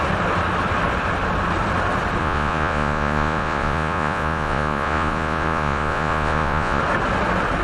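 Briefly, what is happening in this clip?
Steady road noise of a car driving at highway speed, heard from a dashcam inside the cabin: a continuous tyre and engine rumble.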